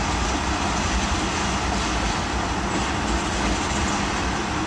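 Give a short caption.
Freight train of loaded ethanol tank cars rolling steadily past: a continuous rumble of wheels on rail.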